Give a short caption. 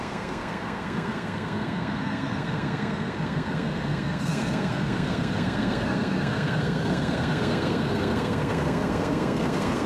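Tram running along a street track.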